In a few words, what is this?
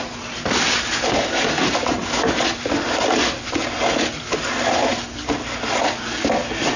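paper towel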